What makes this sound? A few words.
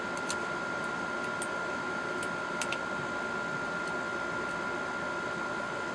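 room tone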